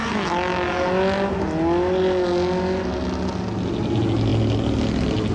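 Mini stock race cars' four-cylinder engines at racing speed, one engine note dropping in pitch as a car goes by, then rising and falling again. A deeper, louder engine rumble takes over after about three and a half seconds.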